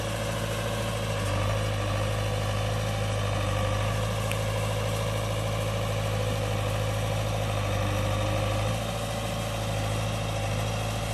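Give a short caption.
Diesel engine of a JCB 3DX backhoe loader running steadily while the machine works.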